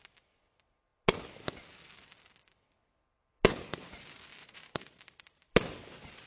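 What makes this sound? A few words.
fireworks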